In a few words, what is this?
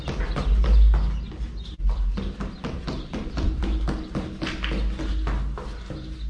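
footsteps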